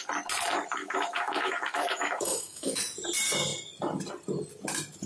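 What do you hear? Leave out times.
Steel spoon clinking and scraping against a steel bowl and pan as boiling water is scooped over a poaching egg, with bubbling water underneath. Birds call in the background.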